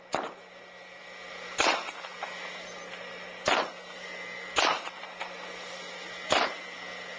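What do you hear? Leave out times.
TNT Fireworks 'S.O.S.' consumer firework.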